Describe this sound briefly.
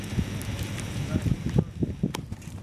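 Dry grass burning in a low-intensity prescribed burn: a hiss with a few sharp crackles, over wind rumbling on the microphone.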